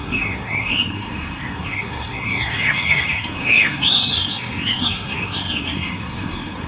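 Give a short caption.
Many small birds chirping and singing at once, a dense chorus of short high calls.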